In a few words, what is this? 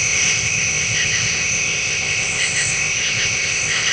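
ambient soundtrack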